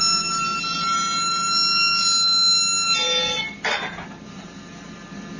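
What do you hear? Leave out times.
Induction heating coil whining with several steady high-pitched tones while it heats steel pipe elbows red-hot.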